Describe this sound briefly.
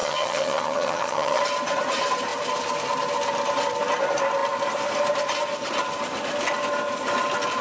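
Fowler BB1 class steam ploughing engine travelling along a road, its engine and gearing running with a steady high whine.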